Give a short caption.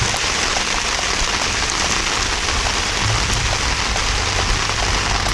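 Steady rain falling, with scattered sharp ticks of single drops striking close by.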